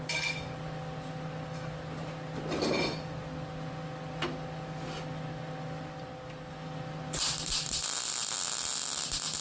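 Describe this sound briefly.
Wire-feed welder laying beads on a steel frame.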